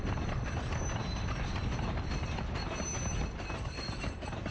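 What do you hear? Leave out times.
Loaded sugarcane bins of a cane train rolling past on narrow-gauge track: a steady rumble with continuous clatter of wheels over the rail joints, and brief high wheel squeals here and there.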